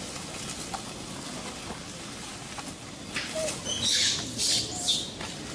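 A quick run of four or five sharp, high-pitched animal squeaks about three seconds in, lasting under two seconds. Beneath them is a steady outdoor background hiss.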